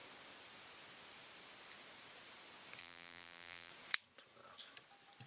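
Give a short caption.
Small clicks and rustles of fly-tying tools and materials being handled.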